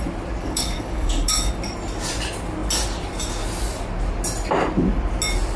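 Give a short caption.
Chopsticks clinking and tapping against porcelain bowls during a meal, a scatter of light irregular clicks.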